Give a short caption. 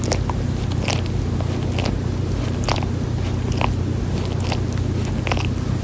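A dog licking and nibbling its paw while grooming itself.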